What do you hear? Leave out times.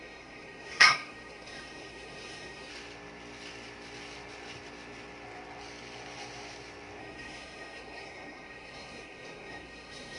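A spoon knocking and scraping against a stainless steel mixing bowl as meat mixture is scooped out onto foil: scattered clinks and taps.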